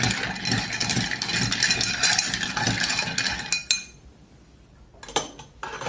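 A metal bar spoon stirring ice cubes round a glass mixing glass to chill a cocktail: a rapid, continuous clinking and rattling that stops about three and a half seconds in. A few light knocks follow near the end.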